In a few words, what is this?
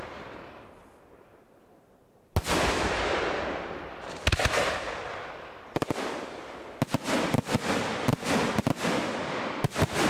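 fireworks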